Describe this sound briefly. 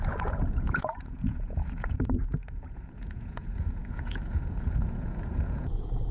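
Muffled rumble and gurgling of water.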